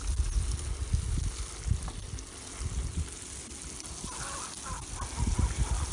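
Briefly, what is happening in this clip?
Water showering from a watering can's rose onto wood-chip mulch in a raised bed, a steady spattering hiss.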